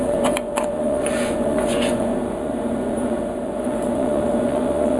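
A few light clicks and scrapes as the plastic and metal housing of a small electric air-horn compressor is twisted apart by hand, over a steady background hum.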